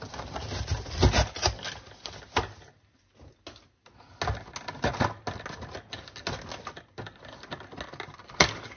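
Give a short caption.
Long acrylic fingernails tapping, scratching and picking at a cardboard advent calendar box, in quick flurries of sharp clicks like typing.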